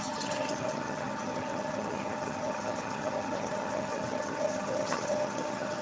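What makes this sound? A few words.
meat grinder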